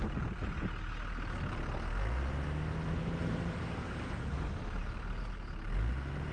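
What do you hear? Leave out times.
Ram 2500 pickup's engine running under load while pushing a snow plow through deep snow, revving up and easing off a few times, with a steady rushing noise underneath.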